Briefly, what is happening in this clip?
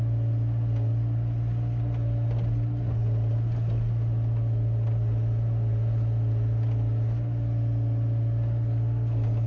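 Hyundai hydraulic excavator's diesel engine running steadily with a deep hum.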